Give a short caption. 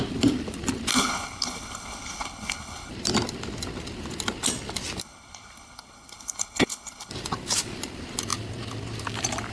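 Small metal parts of a 1960s Duncan parking meter mechanism clicking and tapping as they are fitted together by hand.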